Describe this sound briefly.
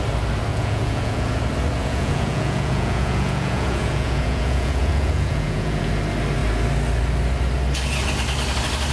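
Lancia Stratos rally car's Ferrari-derived 2.4-litre V6 running with the throttle worked from the cockpit.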